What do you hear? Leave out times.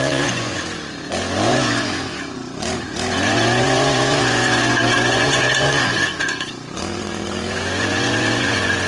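Backpack brush cutter's small engine running at high revs, driving a tiller attachment that churns dry soil.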